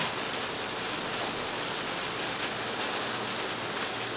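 Aluminium foil and thin plastic gloves crinkling and crackling as foil is peeled off a steamed roll, over a steady hiss.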